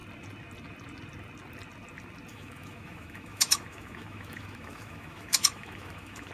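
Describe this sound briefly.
Whole fish with onions, ginger and chillies simmering in broth in a pan, a steady bubbling hiss.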